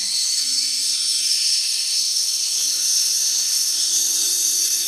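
Small electric motor of a micro RC model airplane spinning its propeller: a steady high-pitched whine that starts abruptly and creeps slightly higher in pitch, a test run of the newly fitted spinner.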